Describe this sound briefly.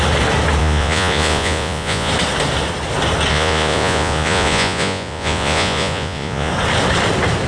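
Freight train passing close by.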